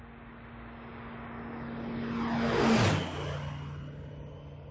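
JMB VL3 light aircraft making a low pass down the runway: its engine and propeller drone grows louder, peaks with a rush about three seconds in as it goes by, then drops in pitch and fades away.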